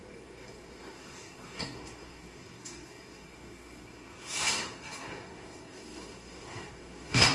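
Oven being opened and the lasagna lifted out: a click as the oven door opens, a brief scrape of the metal rack and glass baking dish as it is pulled out, and the oven door shut with a sharp knock near the end. A steady low hum runs underneath.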